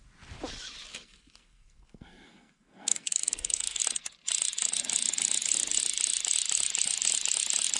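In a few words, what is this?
fly reel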